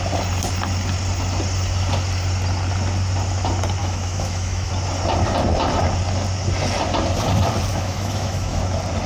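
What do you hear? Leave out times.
Work truck's engine idling, a steady low hum, with occasional short knocks and rustles.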